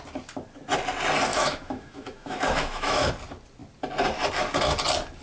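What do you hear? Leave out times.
Close-up sound of a hand gouge cutting into the wooden boat hull, hollowing it out.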